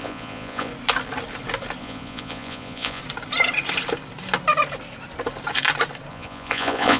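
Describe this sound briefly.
Packing material being handled: foam packing blocks squeaking and scraping against cardboard, with rustling of cardboard and plastic wrap in short irregular bursts.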